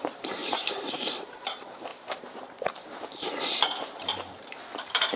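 Close-up eating sounds: chewing and mouth noises over the food, with scattered sharp clicks of chopsticks and spoons against bowls.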